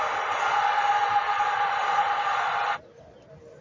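Steady hiss-like broadcast sound from a television's speaker, the tuned satellite channel's audio, cutting off suddenly about three seconds in as the receiver switches channel.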